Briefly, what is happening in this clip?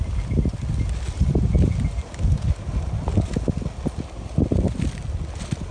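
Wind buffeting a phone microphone outdoors: an uneven, gusting low rumble.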